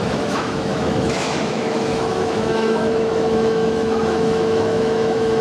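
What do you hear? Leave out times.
Boomerang steel shuttle roller coaster: the train runs noisily over the track.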